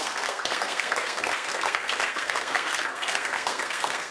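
Audience applauding, a dense patter of many people clapping that starts suddenly and keeps up steadily.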